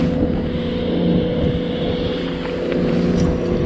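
A steady engine drone holding one even pitch, with wind rumbling on the microphone.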